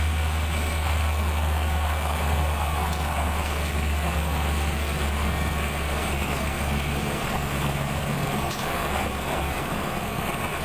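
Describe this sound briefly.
Train running along the track, heard from the driver's cab: a steady low engine drone with rolling noise.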